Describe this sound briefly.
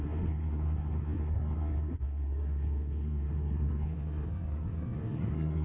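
Turbocharged Mitsubishi Eclipse engine heard from inside the cabin while driving.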